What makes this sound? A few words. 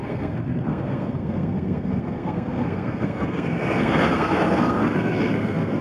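roller coaster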